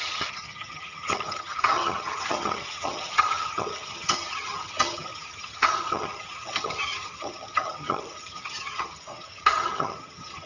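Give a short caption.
Cooking oil poured into an iron kadhai.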